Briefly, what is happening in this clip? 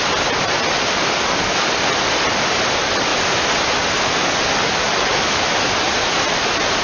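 Compressed air from a pancake air compressor hissing out of an air blow gun, blowing dust out of a portable electric heater, in two long blasts.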